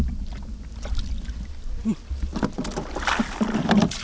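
Shallow water splashing and sloshing in irregular bursts, over a steady low rumble.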